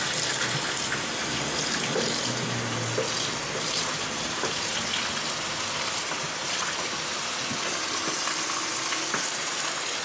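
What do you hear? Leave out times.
Water running steadily from a kitchen faucet into a sink.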